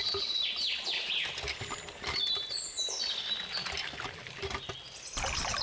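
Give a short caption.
Water running from a miniature hand pump's clear tube into a small plastic pond, with many short high squeaky chirps over a faint trickle.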